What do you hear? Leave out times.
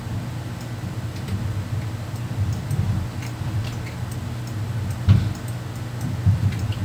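Scattered light computer mouse clicks over a low steady hum.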